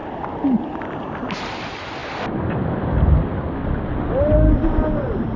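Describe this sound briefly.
Rushing, splashing water of a water-park tube channel heard close on a camera.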